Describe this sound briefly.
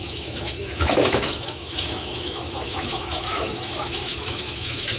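Water spraying hard from a garden hose onto pigs and a wet concrete pen floor, a steady hiss, with young fattener pigs grunting now and then over it.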